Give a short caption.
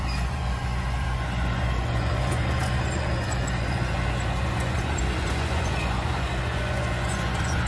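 Diesel engine of a small crawler bulldozer, a Komatsu D20P, running steadily and evenly while the dozer pushes and spreads dirt with its blade.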